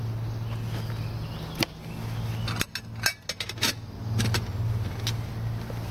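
Clicks and knocks of camping cookware being handled: a plastic water bottle set down and a small metal pot worked on a canister gas stove, with a quick run of sharp clicks about three to four seconds in. A steady low hum runs underneath.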